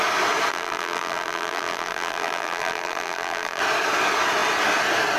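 Steady, even rushing hiss at a constant level, with no breaks or impacts.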